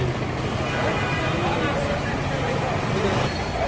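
Street traffic: a steady hum of car engines idling in a jam, with people talking in the background.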